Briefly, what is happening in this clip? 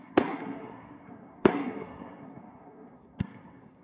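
Fireworks going off in a quick, irregular series: about fifteen sharp bangs, some much louder than others, each trailing off in a long echo.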